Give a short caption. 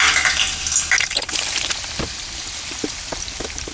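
Chopped onion, ginger and garlic sizzling in hot mustard oil in a nonstick kadai, with scattered small pops and clicks.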